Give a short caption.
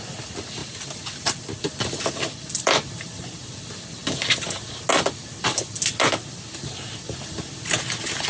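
Desk handling sounds as cash and a savings binder are worked: irregular taps and clicks.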